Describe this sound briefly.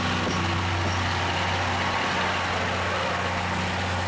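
A train hauled by a DE10 diesel locomotive passing close by. A low, steady engine drone gives way to the rumble of wheels on rail with scattered clicks over rail joints as the coaches go past.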